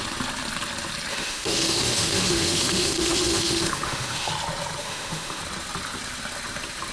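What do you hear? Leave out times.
Water from a sink tap running into a drinking glass as it fills.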